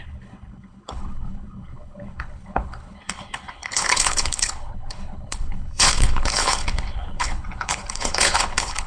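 Foil Pokémon booster pack wrapper crinkling and being torn open by hand, in three crackly bursts, the loudest a little past the middle, after a few light taps.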